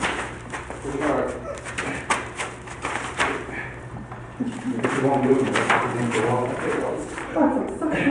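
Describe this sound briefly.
Indistinct voices talking, too unclear to make out.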